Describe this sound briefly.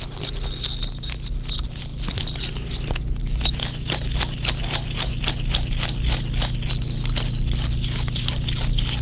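S&S adjustable pushrods being handled and screwed down to their fully collapsed length by hand: a long run of light metallic clicks and scrapes, with a few louder knocks, over a steady low hum.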